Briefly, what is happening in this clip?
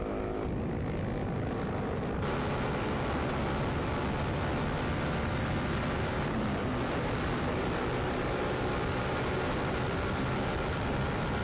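Honda CBR sport motorcycle under way, its engine running with the pitch rising and falling as speed changes, under a heavy rush of wind on the microphone.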